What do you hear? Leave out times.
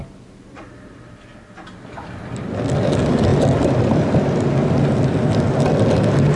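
HO scale model freight train running, heard from a small camera riding on one of its cars.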